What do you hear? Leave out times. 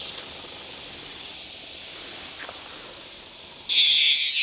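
Cicadas buzzing.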